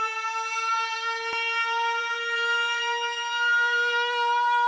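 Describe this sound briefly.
A siren winding up.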